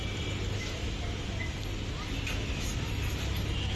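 Outdoor street ambience: a steady low rumble of road traffic, with a couple of faint clicks about two and a half to three seconds in.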